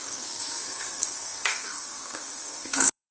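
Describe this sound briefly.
Steady hiss from a gas stove burner under a pressure cooker, with a few faint light clicks.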